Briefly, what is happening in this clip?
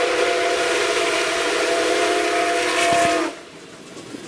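Nickel Plate Road 765, a 2-8-4 Berkshire steam locomotive, blowing its chime whistle as it passes, in long blasts with a short one between them (long, long, short, long.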